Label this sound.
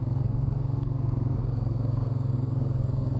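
ATV engine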